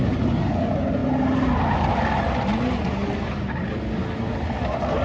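Dirt-track race cars running at speed around the track, their engines loud and continuous with pitch shifting as the cars go by.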